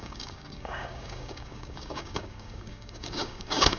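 Nylon harness strap being pulled through and snugged against the paramotor harness fabric: soft rustling and scraping, with a louder rasping pull near the end.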